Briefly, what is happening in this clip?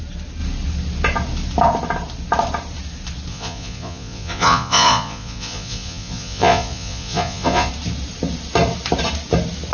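A metal spatula stirring grated coconut and garlic as they dry-roast in a nonstick frying pan: repeated scrapes and taps against the pan over a light sizzle.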